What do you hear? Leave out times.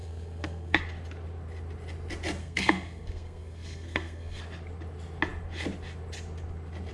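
Hand chisel paring wooden guitar-top braces.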